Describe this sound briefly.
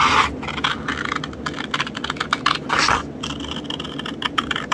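Scissors snipping through a printed paper page while cutting closely around a face: a run of short crisp cuts with paper rustling between them.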